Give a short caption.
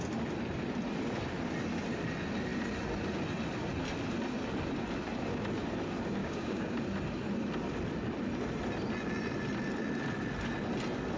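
Car of the water-balanced Lynton & Lynmouth cliff railway funicular running along its steep track: a steady rumble of wheels on rails.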